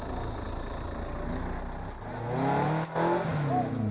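Suzuki Jimny 4x4 engine revving up and dropping back as it crawls over rock ledges, the pitch rising and falling repeatedly.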